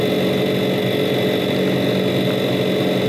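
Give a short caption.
A steady hum with a few faint ticks, holding one level throughout.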